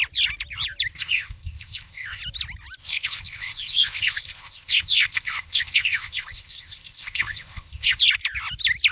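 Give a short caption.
Small birds chirping and twittering in rapid, dense bursts, with a low rumble underneath.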